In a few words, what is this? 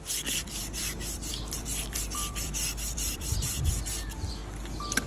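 knife scraping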